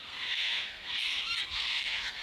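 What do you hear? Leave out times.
Sulphur-crested cockatoos screeching.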